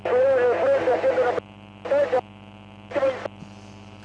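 A man's voice in three short bursts on a radio broadcast feed, with a steady low electrical hum under it.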